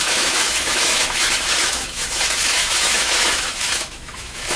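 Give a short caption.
Wrapping crinkling and rustling in irregular bursts as items are unwrapped and handled.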